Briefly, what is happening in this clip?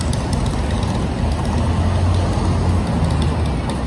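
Steady low mechanical rumble of the Roosevelt Island aerial tramway cabin moving on its cables, with a faint rattle of machinery.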